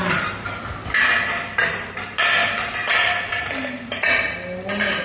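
Ceramic plates clinking and clattering as they are set down on a tiled floor and against each other: a run of sharp knocks with short ringing tails, about one every half second to second.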